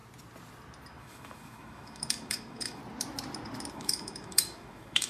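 Scattered light metallic clicks and clinks of hand tools being handled on the engine's crank-bolt job, irregular and spaced out, starting about two seconds in.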